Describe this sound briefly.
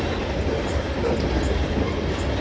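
Freight train of coal hopper cars rolling past close by: a steady rumble of steel wheels on rail, with a running clickety-clack over rail joints.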